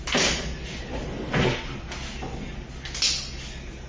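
Three short knocks and clicks of kitchen things being picked up and set down on a worktop and cutting board, spaced more than a second apart. The last one is the sharpest.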